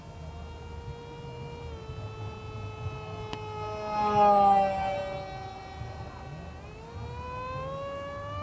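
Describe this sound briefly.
Turnigy 2200KV brushless electric motor and propeller of an RC parkjet whining in flight during a low pass.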